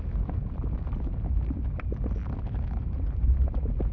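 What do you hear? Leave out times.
Flowing lava: a steady deep rumble with scattered sharp crackles and pops throughout.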